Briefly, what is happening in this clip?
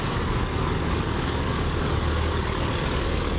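A large vehicle engine running steadily with a low hum.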